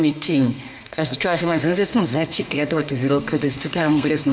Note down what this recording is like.
…i’m introducing the documentation project to the women of Sikalenge Women’s Forum… in each of our meetings with one Zubo’s six Women’s Forums, we were taking time for this introduction so that our project would slowly take root in the communities at large… Zubo Trust is a women’s organization bringing women together for self-empowerment.